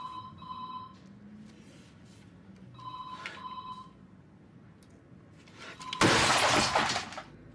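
A telephone ringing with the British double-ring cadence, two rings about three seconds apart. About five and a half seconds in, a loud harsh noise lasts just over a second.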